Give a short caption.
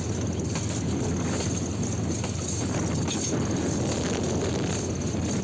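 Diesel locomotive running light on a curving line: a steady rumble of the engine and wheels on the rails, with scattered faint clicks from the wheels on the track.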